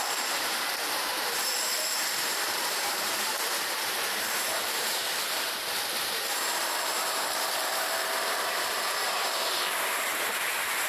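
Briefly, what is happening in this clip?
Heavy rain pouring down on a flooded street, with water running.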